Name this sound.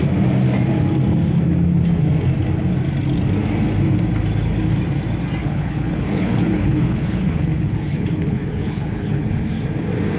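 vehicle engine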